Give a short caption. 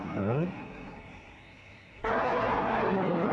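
Thunder on a film soundtrack.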